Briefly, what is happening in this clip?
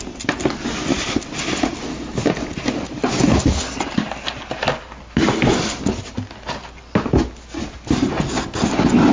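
Irregular knocks, clicks and crinkling from cardboard hobby boxes and their plastic wrap being handled, with some indistinct low talk.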